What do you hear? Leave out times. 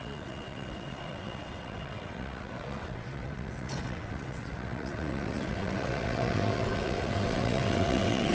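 Town-centre road traffic.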